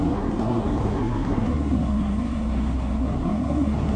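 Boat engine running steadily with an even, low hum.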